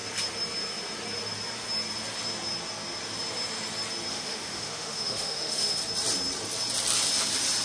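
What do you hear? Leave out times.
Bagless upright vacuum cleaner running steadily on a rug, with a high whine from its motor. Now and then a sharp click comes as grit and debris are sucked up into its clear bin.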